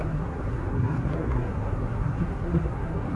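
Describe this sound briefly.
Steady road noise inside a car's cabin while driving on a wet road: a low rumble of engine and tyres.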